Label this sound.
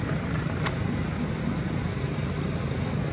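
rumble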